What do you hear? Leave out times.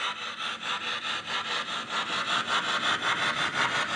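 Howes of Oxford sound decoder in a Hornby OO-gauge 'Merchant Navy' model steam locomotive, played through a small bass-enhanced speaker: recorded steam exhaust beats, fast and steady with hiss.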